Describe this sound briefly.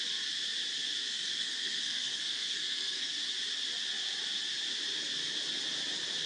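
Steady, high-pitched chorus of insects in tropical forest, a shrill drone that holds without a break.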